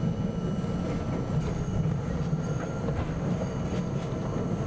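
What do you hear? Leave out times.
R42 subway train running on elevated steel track, a steady rolling rumble with wheel squeal on the curve and scattered clicks of the wheels over rail joints.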